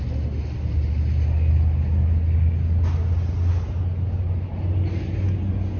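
Low, steady engine rumble of a motor vehicle, growing louder for a few seconds in the middle and then easing.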